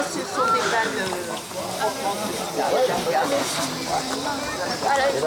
Soundscapes > Urban
Description of Sound This recording captures the bustling ambient soundscape of a flea market in Wallonia. The sound is a dense tapestry of fragmented conversations in French, laughter, and the general murmur of a crowd. It is punctuated by specific, distinct sounds such as a person coughing, a dog's loud breathing, and the background clatter of everyday market activities, creating a vivid sense of a busy, lived-in space. Macro This is an ambient recording of a flea market in Wallonia. Meso The sound is characterized by the hustle and bustle of a crowd, with a constant low murmur of many conversations. Specific events include fragments of human conversation, people bargaining with vendors, and the occasional distinct sound like a person coughing or a dog breathing loudly. Micro The soundscape is a complex mix of overlapping human voices, with some words intelligible and others blending into a steady low-frequency hum.
ambience, people, wallonia, fleamarket, atmosphere, ambient